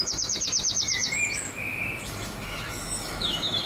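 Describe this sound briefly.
Several birds chirping and trilling, with short high chirps and a few fast rattling trills, over a faint steady background hiss.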